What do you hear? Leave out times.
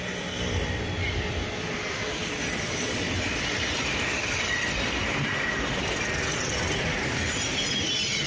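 Outdoor road traffic noise, a steady rumble of passing vehicles that swells and falls, with a few brief higher tones like distant horns.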